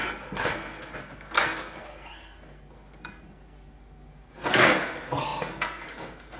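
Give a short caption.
Stiga table hockey game in play: the plastic rods and player figures clatter, and the puck knocks against sticks and boards in a quick run of sharp clicks.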